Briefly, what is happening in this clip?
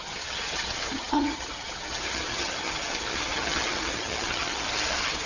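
Seawater lapping and splashing against a harbour quay.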